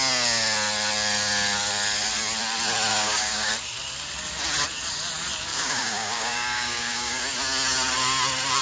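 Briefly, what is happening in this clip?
Handheld rotary tool spinning a yellow abrasive wheel against walrus ivory: a high motor whine over a grinding hiss, its pitch sagging as the piece is pressed in and climbing back as pressure eases, over and over.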